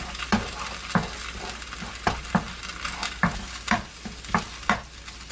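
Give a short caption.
Konjac fried rice sizzling in a hot nonstick wok as it is stirred.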